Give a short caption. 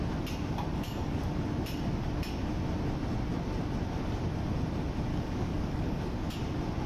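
Steady machinery noise of a ship's engine room.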